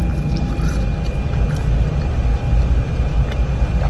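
Steady low hum of a car idling, heard inside the cabin, with faint soft clicks of chewing.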